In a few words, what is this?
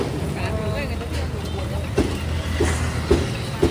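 rotisserie grill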